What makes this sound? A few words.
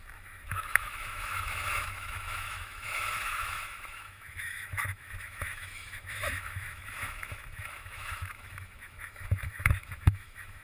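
skis on snow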